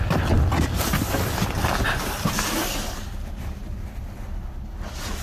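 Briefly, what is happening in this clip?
Handling and movement noise inside a small car's cabin.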